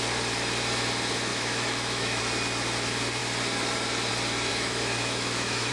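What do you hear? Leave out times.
Tractor engine running steadily while working a corn field, heard from inside the cab as a loud, even drone with a strong low hum.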